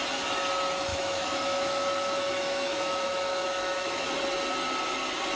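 Robot vacuum cleaner running: a steady whir of motor and suction with a steady hum, cutting off suddenly near the end.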